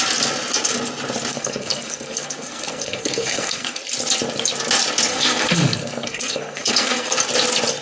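Tap running with a thin, slow flow into a stainless steel kitchen sink, with water splashing and wet hands rubbing shampoo through hair over it.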